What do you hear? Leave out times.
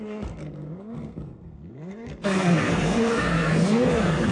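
Rally car engine revving hard, its pitch climbing and dropping again and again with throttle and gear changes as it grows louder.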